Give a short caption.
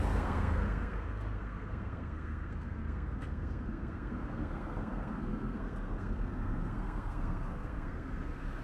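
Road traffic: cars passing one after another, each swelling and fading.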